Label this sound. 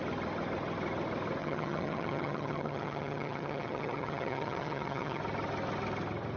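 engine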